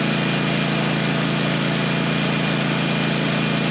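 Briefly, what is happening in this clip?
Portable band sawmill's engine running steadily.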